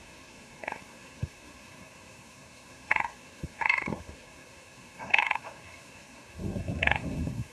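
Four-week-old yellow golden pheasant chick giving quiet, short trilling calls, about five of them spaced a second or more apart. A low rustle of handling comes near the end.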